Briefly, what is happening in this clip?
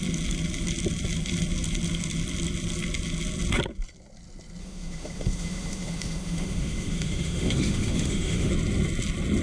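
Muffled, steady rumbling underwater noise of water moving past a camera housing as a diver swims, with a few short knocks.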